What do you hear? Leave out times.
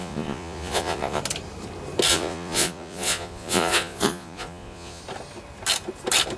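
Socket ratchet wrench clicking in quick runs.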